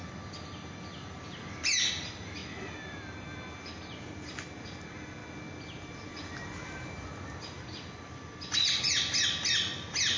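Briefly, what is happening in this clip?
Green parakeet calling.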